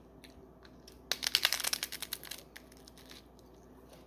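Teeth biting into a crisp red Takis-style hard taco shell: a burst of rapid crackling crunches lasting about a second, starting just over a second in.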